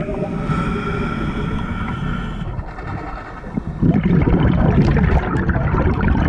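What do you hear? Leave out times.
Scuba regulator breathing heard underwater: three long rushes of exhaled bubbles, separated by short hissing pauses.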